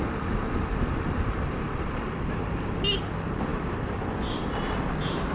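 Motorcycle riding at road speed: a steady low engine drone mixed with wind and road rumble. A brief high tone sounds about three seconds in, and a few fainter short high tones come near the end.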